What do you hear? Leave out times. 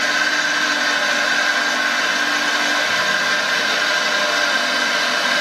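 Hydraulic pump and drive of a radio-controlled Liebherr R 980 scale excavator running with a steady whine as the boom and bucket dig into soil.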